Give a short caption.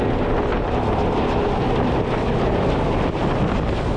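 Jet boat engine running steadily under way, with wind buffeting the microphone.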